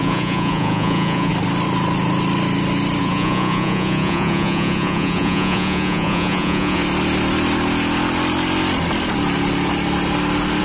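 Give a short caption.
Small motorcycle engine running while riding.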